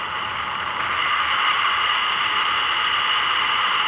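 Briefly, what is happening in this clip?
Steady wind and road rush from a motorcycle at cruising speed, heard through the bike-mounted camera.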